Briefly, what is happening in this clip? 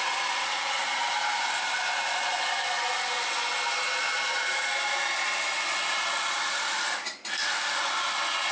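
Stepper-motor-driven X axis of a homemade steel CNC router on its first run: a motor whine that rises and falls in pitch as the carriage speeds up and slows down.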